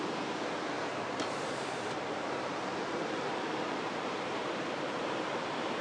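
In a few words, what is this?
fan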